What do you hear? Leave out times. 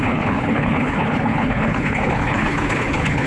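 Motorboat engine running steadily while the boat travels across the lake.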